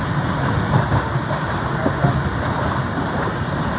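Passenger train running along the track, heard from an open doorway: a steady rumble of wheels on the rails mixed with a hiss of rushing air.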